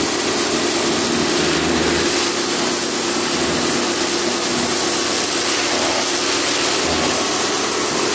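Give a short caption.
Karcher K2 electric pressure washer running, its pump motor humming steadily under the loud hiss of the dirt blaster lance's water jet blasting caked grass off the underside of a mower deck.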